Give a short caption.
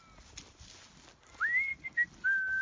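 A high whistle-like tone rises and holds briefly, a short blip follows.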